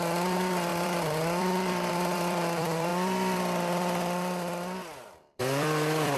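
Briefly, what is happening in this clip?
Handheld power drill boring into a timber post. The motor runs in two long stretches with a short break between them, and its pitch sags again and again as the bit loads up in the wood.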